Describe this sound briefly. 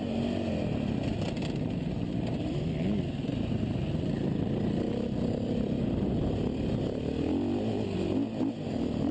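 2013 KTM 500 EXC's single-cylinder four-stroke engine heard on board while riding, the revs rising and falling as the throttle opens and closes, with brief drops in level now and then.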